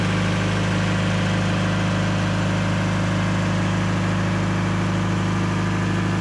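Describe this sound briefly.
Wood-Mizer LT70 bandsaw mill's engine running steadily as the blade saws along a hard maple log.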